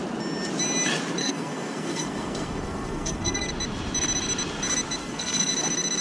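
Handheld metal-detecting pinpointer beeping as it is probed through dug wet sand: short high beeps at first, then a held tone for the last couple of seconds as it closes on the buried target, over a steady low rush.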